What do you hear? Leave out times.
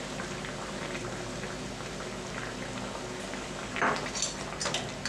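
Crab curry bubbling at a simmer in a stainless steel pan.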